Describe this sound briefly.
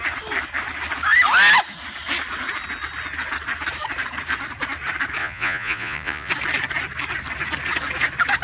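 A large flock of mallards quacking and calling continuously.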